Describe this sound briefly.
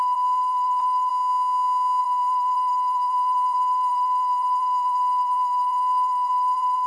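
1 kHz line-up test tone accompanying SMPTE colour bars, the reference tone for setting audio levels.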